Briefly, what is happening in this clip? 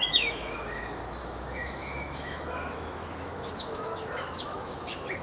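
Songbirds singing in several bursts of quick high twittering phrases, over a steady background hum of distant traffic.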